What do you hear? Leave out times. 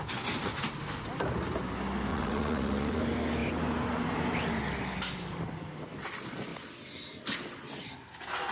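Recycling truck working the curb.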